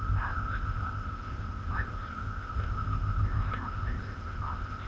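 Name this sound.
wind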